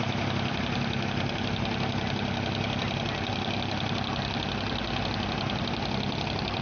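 A boat's engine running steadily nearby, a low hum with a fast, even knocking beat on top.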